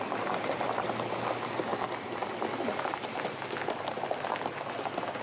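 Tyres of a 1963 Ford Thunderbird crunching over loose gravel as the car rolls along, a dense crackle of small stones popping and grinding.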